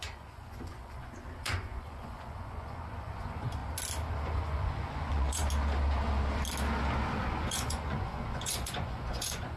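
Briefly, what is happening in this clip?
Hand ratchet wrench clicking as a bolt on a lawn tractor's steering linkage is turned in short strokes.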